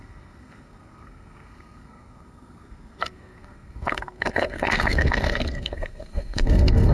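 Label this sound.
water sloshing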